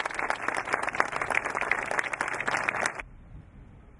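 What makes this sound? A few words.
applause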